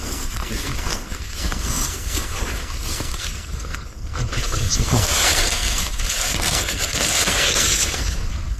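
A wooden berry picker raked through blueberry bushes: leaves and twigs rustling with many small clicks, loudest in the second half.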